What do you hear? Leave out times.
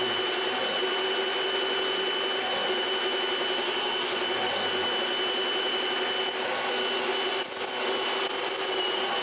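Milwaukee sectional drain machine running, spinning 5/8-inch cable down a floor drain, with a steady high whine over the motor's hum.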